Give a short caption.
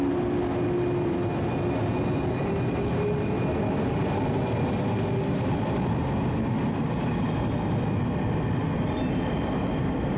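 JR 115 series electric train pulling out and accelerating away, its motors humming with a slowly rising pitch over the running noise of the wheels.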